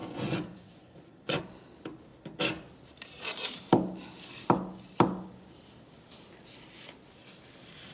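A flattened selfie stick scraping and rubbing in a door gap as it is worked against the latch, with about five sharp knocks in the middle of the stretch; the attempt to slip the latch is not working. Quieter rubbing follows the knocks.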